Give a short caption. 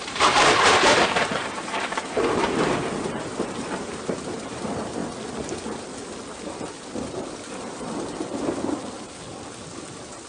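Thunderstorm: steady rain with rolling thunder.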